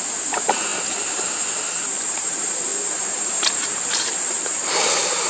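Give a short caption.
Steady high-pitched insect drone.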